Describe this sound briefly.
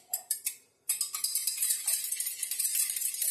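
Wire whisk beating eggs and cream in a stainless steel pot.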